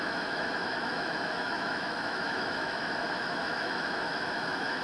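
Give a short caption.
Compact propane stove burner running at high flame, a steady hiss, with a pot of water on it just short of a rolling boil.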